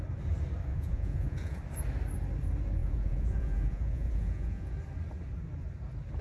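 A car on the move: a steady low rumble of engine and road noise.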